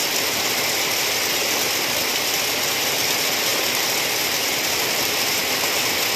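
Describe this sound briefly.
Heavy rain falling steadily on leafy trees: a dense, even hiss of countless drops.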